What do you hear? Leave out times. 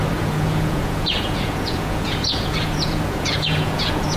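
Eurasian tree sparrow chirping.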